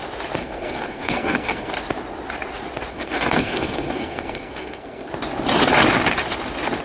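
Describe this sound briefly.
Leaves and stems rustling, with scattered sharp snaps, as leaves are picked by hand from the bushes.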